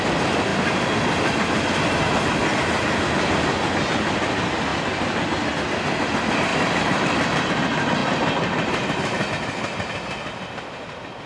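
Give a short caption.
Freight train cars rolling past, steel wheels running on the rails.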